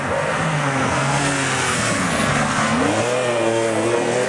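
Rally car engine at high revs as the car slides past through a loose gravel corner, tyres spraying grit. The engine note sags, then climbs sharply about three seconds in as it accelerates out.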